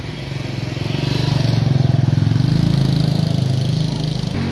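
A motor vehicle's engine passing by, growing louder to a peak about two seconds in and then fading away near the end.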